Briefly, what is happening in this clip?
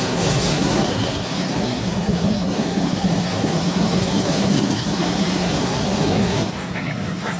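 Hurricane-force wind and heavy rain, a loud steady rush that surges in gusts and buffets the microphone.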